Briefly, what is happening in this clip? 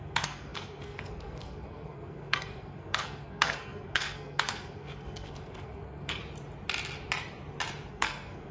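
Tamarind seeds dropped one at a time into the steel pits of a pallanguli (mancala) board: a long run of light clicks and clinks, coming in quick clusters with short pauses between, as the seeds are sown pit by pit.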